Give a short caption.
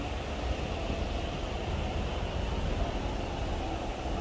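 MTR East Rail line R-Train electric multiple unit pulling out of the station.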